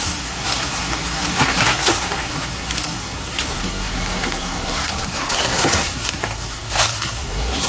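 Suzuki JB74 Jimny's 1.5-litre four-cylinder engine running at low revs off-road, with scattered knocks and clicks over the top, growing louder near the end.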